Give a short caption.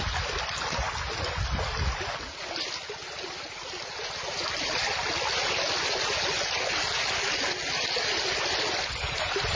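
Shallow river water flowing and rippling steadily, a continuous rushing hiss.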